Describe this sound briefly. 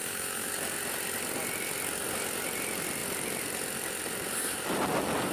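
Honda C90's 90cc single-cylinder four-stroke engine running steadily under the load of two riders, mixed with wind rush on the helmet-mounted microphone.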